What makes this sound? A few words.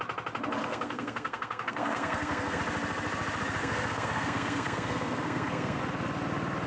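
crop sprayer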